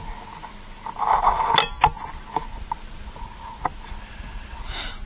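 A .50 calibre AEA Element Max PCP air rifle firing a 235-grain hollow-point slug: one loud sharp report about one and a half seconds in, then a second, fainter sharp crack about a quarter of a second later, the slug striking at the target. A few light clicks follow.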